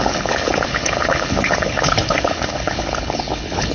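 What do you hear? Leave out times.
Pancake dough deep-frying in a pot of hot oil.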